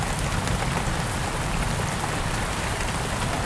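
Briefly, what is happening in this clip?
Steady rain falling on a surface, with a constant hiss and scattered individual drops ticking, a few of them louder than the rest.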